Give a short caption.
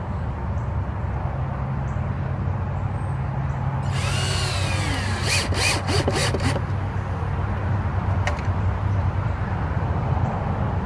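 Cordless drill running as it drives screws to fasten a wooden brace to a fence post: a steady low hum.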